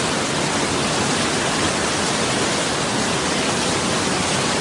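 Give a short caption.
Whitewater rapids pouring over and around boulders: a loud, steady rush of churning water.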